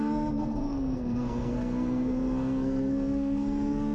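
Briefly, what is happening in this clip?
Rally car's engine heard from inside the cabin, running hard at high revs with short dips as the driver lifts and changes gear.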